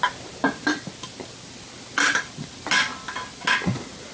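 Empty aluminium drink cans being handled and set down: a few light taps, then three sharper knocks about three-quarters of a second apart, each with a short metallic ring.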